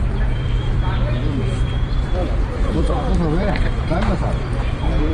Yangpu Park, Shanghai - Walking through the park
Walking through the park, A group of middle-aged man playing cards, People are walking, In practice the trumpet whole person, Binaural recording, Zoom H6+ Soundman OKM II